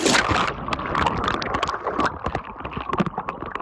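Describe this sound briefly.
River water splashing and sloshing around a person who has slipped into it and is struggling, with gurgling from the water around the camera.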